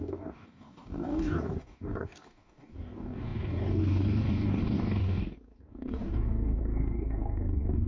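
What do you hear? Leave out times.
Made-up creature roars built by layering animal recordings.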